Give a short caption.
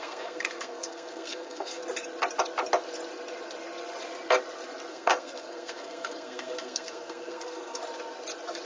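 A small motor humming steadily.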